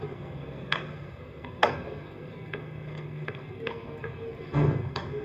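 A spoon stirring thick gram-flour batter in a glass bowl, clicking against the glass every so often; the loudest click comes about two seconds in, with fainter ones near the end.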